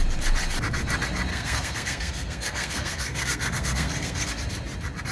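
Sandpaper rubbed by hand over a rusty spot on a galvanized steel anchor, faint quick back-and-forth strokes: sanding the rust off to prepare the surface for zinc soldering.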